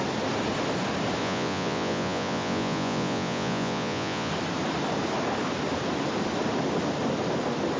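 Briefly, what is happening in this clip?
Steady, unbroken rush of torrential floodwater, an even roar with no separate splashes.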